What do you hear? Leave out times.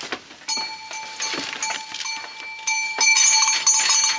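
Goats feeding on fern fronds: leaves rustling and being torn and chewed, with frequent short knocks.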